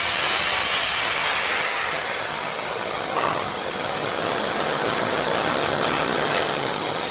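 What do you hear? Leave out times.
Electric sliding mitre saw cutting across a wooden board, with its dust extractor running steadily alongside.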